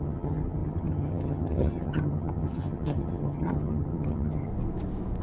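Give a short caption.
Mouth eating sounds: thin noodles being slurped and chewed, with a few light clicks scattered through.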